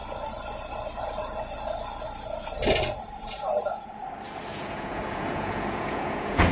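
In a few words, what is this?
bus engine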